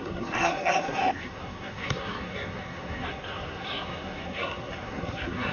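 Players and spectators shouting and calling out around a football pitch, the voices loudest about half a second in, with one sharp knock of a football being kicked about two seconds in.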